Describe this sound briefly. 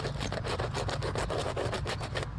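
Long kitchen knife sawing through a crumpled aluminium-foil parcel in rapid back-and-forth strokes, the blade rasping and crinkling the foil.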